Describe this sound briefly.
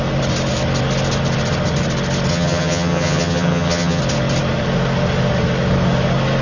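Air compressor running steadily while a gravity-feed spray gun sprays paint in short hissing passes as the trigger is pulled and released.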